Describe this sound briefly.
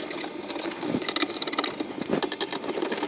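Scattered clicks, taps and light plastic rattles from handling an opened Commodore 64C as its keyboard is worked loose from under its retaining tabs.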